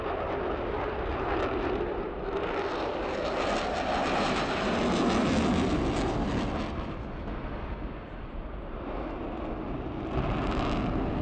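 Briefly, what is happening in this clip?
Eurofighter Typhoon jet engines, its two EJ200 turbofans, during a display flight.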